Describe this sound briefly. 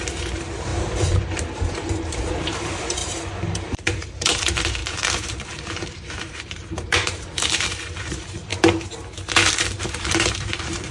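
Hands crushing and crumbling pieces of dyed gym chalk blocks in a heap of chalk crumbs: dry, irregular crunching and crackling with frequent sharp snaps.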